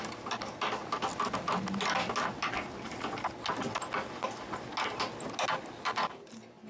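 A plastic string winder cranking a classical guitar's tuning machines to slacken the strings: a quick, irregular run of light clicks and rattles that stops about six and a half seconds in.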